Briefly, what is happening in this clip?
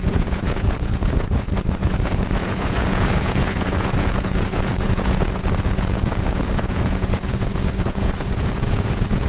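Kawasaki ZX-10R inline-four engine running steadily at highway cruising speed.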